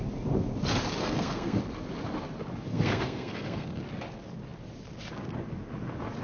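Thunderstorm: thunder rumbling over steady rain, with two loud claps, one about a second in and another about three seconds in.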